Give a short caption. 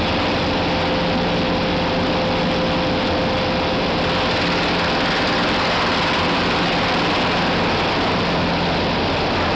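Sawdust-handling machinery running steadily and loudly: a belt conveyor on its idler rollers and an electric-motor-driven machine, with a constant hum.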